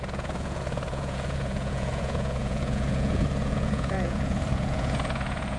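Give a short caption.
Helicopter running steadily and close by: a constant low drone of rotor and engine with a thin high whine above it, unchanging in pitch throughout.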